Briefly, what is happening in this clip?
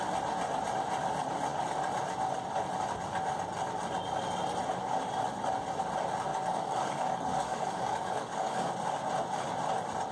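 A steady machine drone with a constant hum, like a motor running.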